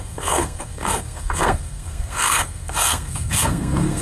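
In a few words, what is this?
wood scraping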